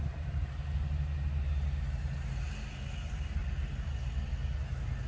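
Steady low rumble with no distinct event.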